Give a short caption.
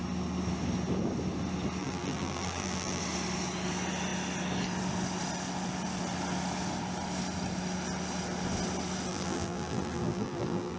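1990 Ford Versatile 976 four-wheel-drive tractor's Cummins 14-litre six-cylinder diesel running steadily as the tractor drives, a steady low engine hum.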